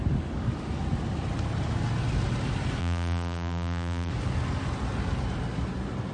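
A motor running steadily, a low rumble with a hiss over it that swells a little in the middle and eases off toward the end.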